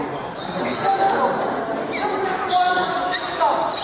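Badminton play in a large indoor sports hall: three sharp, high squeaks and hits from the court over steady background chatter, with reverberation from the hall.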